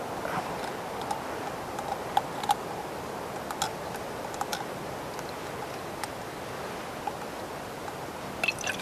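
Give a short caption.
Light metallic clicks and taps as a small metal cook pot is handled on a gas camping stove.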